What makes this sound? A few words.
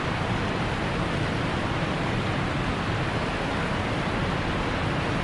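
rushing water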